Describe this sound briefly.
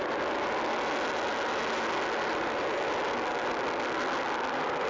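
Avro Vulcan bomber's four Rolls-Royce Olympus turbojets making a loud, steady jet roar as it flies its display overhead.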